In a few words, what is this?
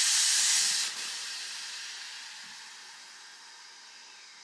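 machine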